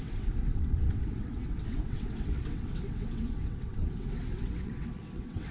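Wind buffeting the microphone aboard a sailboat under way, over the rush of the sea.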